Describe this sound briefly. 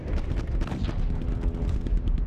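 Rapid gunfire sounds: a dense, irregular run of shots, like machine-gun fire.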